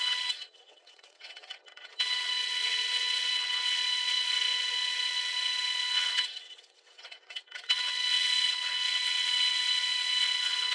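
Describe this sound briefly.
Pillar drill boring bolt holes through a welded steel riser block.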